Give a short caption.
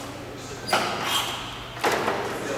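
Hood catches on a 1932 Auburn 8-100A speedster being undone by hand.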